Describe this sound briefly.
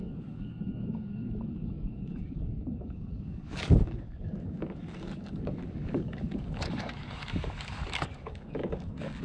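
Water slapping and sloshing against a plastic kayak hull over a steady low hum.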